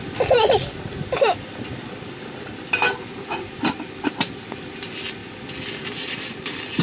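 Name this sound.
child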